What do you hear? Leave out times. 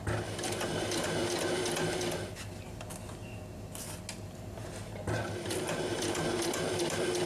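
Electric sewing machine stitching through layered felt in three runs.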